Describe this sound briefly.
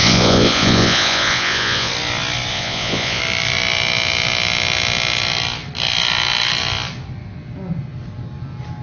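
Corded electric hair clippers buzzing steadily as they cut hair close to the scalp.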